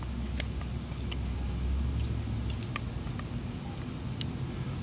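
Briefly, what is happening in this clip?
Screwdriver working at the rusted-in star-head (Torx) screws of an idle air control valve on a throttle body, giving a handful of sharp, irregular metal clicks and scrapes over a low rumble.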